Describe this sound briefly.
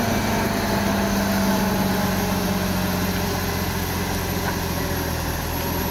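Heavy earthmoving machine's diesel engine running hard, its pitch rising and falling again and again as it revs under load.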